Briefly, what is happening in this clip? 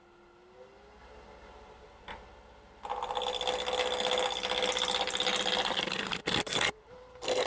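Wood lathe motor running.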